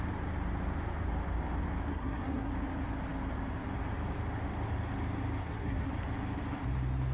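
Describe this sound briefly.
Steady low hum of a running motor vehicle engine.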